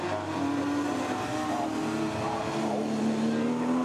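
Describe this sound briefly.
Porsche 911 race car's flat-six engine accelerating hard, its pitch climbing steadily.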